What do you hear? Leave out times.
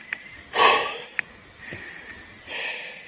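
A cyclist breathing hard at rest.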